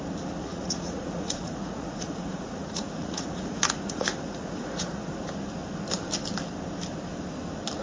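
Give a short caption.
Paper being folded and creased by hand: faint, scattered crinkles and clicks over a low, steady room hum.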